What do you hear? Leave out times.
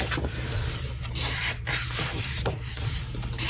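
Glossy photobook pages being turned by hand: soft paper rustling and brushing, with several faint flicks as pages flip over.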